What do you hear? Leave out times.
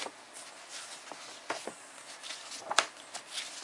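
Pages of a softcover science textbook being flipped by hand.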